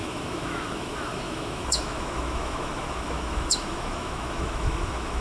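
Ezo chipmunk (Siberian chipmunk, Tamias sibiricus lineatus) calling: short, sharp, high-pitched bird-like chirps, one about every two seconds, the last at the very end, over a faint low rumble.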